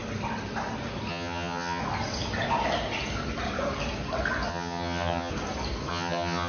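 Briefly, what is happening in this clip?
Flush water running down a stainless steel slab urinal and splashing into its floor channel: a steady rush of water with scattered splashes.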